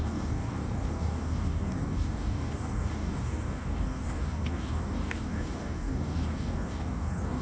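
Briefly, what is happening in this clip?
Stray cats crunching dry kibble close to the microphone.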